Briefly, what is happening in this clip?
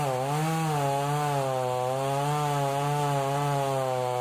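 Newwest 258 small two-stroke chainsaw running at full throttle while cutting into a log, its engine note wavering up and down as the chain bites into the wood.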